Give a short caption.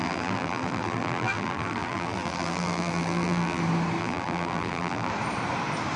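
Steady road traffic on a busy boulevard: a continuous wash of car tyres and engines passing.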